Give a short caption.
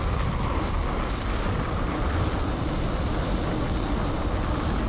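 Steady rushing noise of a mountain bike rolling fast down a packed-snow trail: wind buffeting the microphone over the rumble of Schwalbe Ice Spiker Pro studded tyres on the snow.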